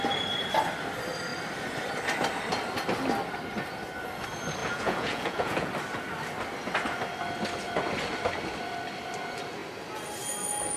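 Hankai Tramway streetcar wheels clacking over the rail gaps of a diamond crossing, a quick run of sharp knocks mixed with steady wheel squeal, growing fainter toward the end.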